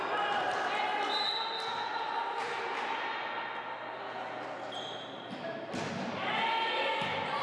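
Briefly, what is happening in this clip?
Indoor volleyball being played in a reverberant gym.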